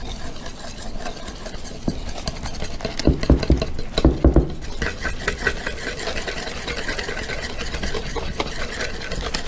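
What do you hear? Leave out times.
Wire whisk beating a beer, egg and flour batter in a ceramic bowl: a fast, steady clatter and scrape of the wires against the bowl.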